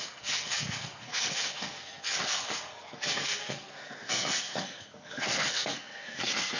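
Trampoline springs and mat creaking and rasping in a regular rhythm, about once a second, as someone bounces lightly on it.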